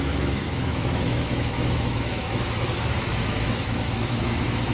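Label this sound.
car engine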